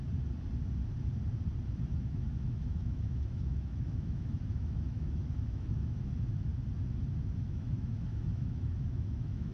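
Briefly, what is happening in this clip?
Steady low rumble of a Boeing 787-9's engines and airflow, heard inside the cabin as the airliner climbs after takeoff.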